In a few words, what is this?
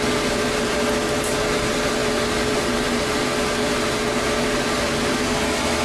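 hiss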